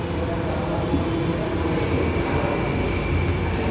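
Steady low background rumble and hum, with a faint thin high tone coming and going.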